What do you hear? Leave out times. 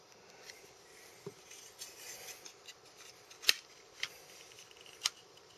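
Metal helical fletching clamp being handled and seated onto an aluminium fletching jig to press a freshly glued vane onto the arrow shaft: scattered sharp metal clicks and knocks with some light rubbing in between.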